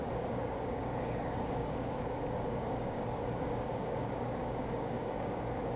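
A steady machine hum that stays even throughout, with no distinct knocks or clicks.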